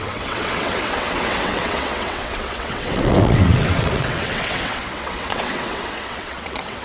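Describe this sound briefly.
Sea waves washing against the shore.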